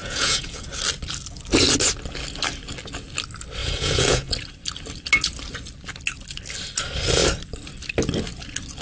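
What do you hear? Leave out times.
Close-miked eating sounds of spicy meatballs and beef ribs: wet chewing and biting with many irregular small clicks, and a few louder short bursts spread through.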